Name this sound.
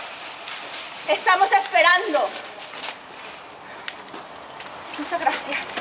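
applause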